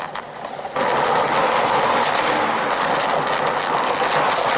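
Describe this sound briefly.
Road bike riding along a city street, heard through a bike-mounted action camera: steady wind and road noise with many sharp clicks and rattles, and cars passing.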